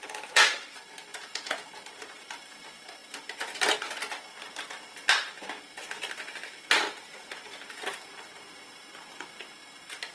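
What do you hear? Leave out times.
Hands handling a cardboard toy box and a clear plastic insert tray: irregular clicks, taps and scraping rustles.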